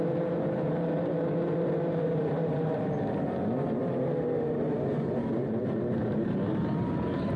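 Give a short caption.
Kawasaki ZX-25R sport bike with a racing exhaust running under way, its engine note rising and falling with the throttle.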